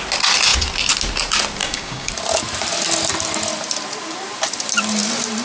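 Scattered light clicks and rattles of a 3D-printed plastic fidget spinner and its skateboard bearings being handled, with short rasps of sandpaper rubbing the printed plastic.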